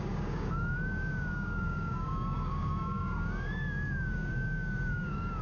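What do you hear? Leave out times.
Steady low rumble of a running vehicle with a high horn-like tone sounding over it.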